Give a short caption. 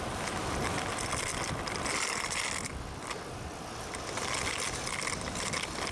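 Road bicycle rolling along: a steady rush of riding noise with the ratcheting click of a freewheel hub while coasting.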